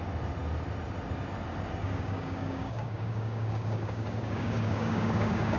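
A British Rail Class 55 Deltic diesel locomotive's two 18-cylinder Napier Deltic opposed-piston engines run steadily as it moves off slowly on light throttle. The drone changes character about two and a half seconds in, and a higher hum grows louder toward the end.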